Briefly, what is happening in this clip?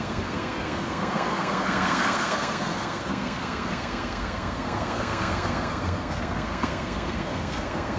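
A train approaching and running past close by.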